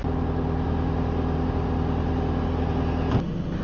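A vehicle engine idling steadily, an even low hum with no change in speed, that cuts off shortly before the end.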